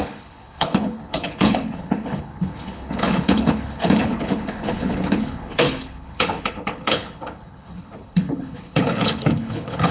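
A wrench working loose the half-inch bolts that hold a Jeep CJ7's front fender: scattered, irregular metal clicks and knocks, with handling noise between them.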